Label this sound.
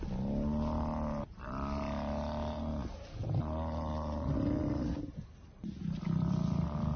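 wild animals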